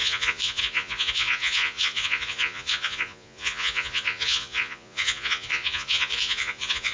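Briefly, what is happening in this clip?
Continuous fast typing on a 60% aluminium mechanical keyboard with lubed Gateron Ink Black V1 linear switches on a leaf-spring aluminium plate, GMK ABS keycaps and a shelf-liner-damped case: dense keystroke clacks.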